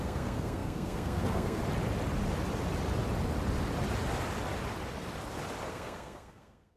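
A steady rushing noise, even and without tones, fading out to silence about a second before the end.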